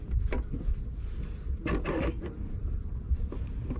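Scattered clicks and knocks of plastic fishing-box parts being handled and fitted together, with a short cluster of rattling knocks about two seconds in.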